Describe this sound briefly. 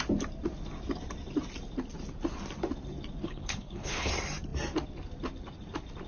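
Close-up eating sounds: a mouth chewing raw cabbage leaves with chicken curry and rice, with many short wet clicks and a few louder crunching bursts.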